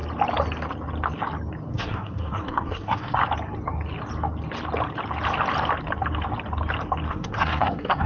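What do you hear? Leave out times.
Stand-up paddleboard paddle dipping and pulling through water.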